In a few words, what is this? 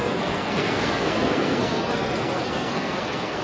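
waves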